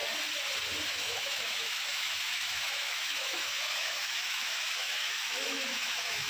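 Steady rain falling, a constant hiss of heavy rainfall.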